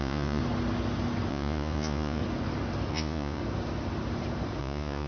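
Wake boat's engine heard from about 150–200 ft away: a steady low drone over an even hiss.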